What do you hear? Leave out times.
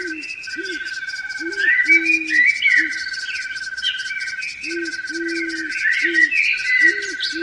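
A nature ambience of insects chirping in a steady, evenly spaced rhythm over a fast high pulsing, with bird chirps and a repeated lower croaking call.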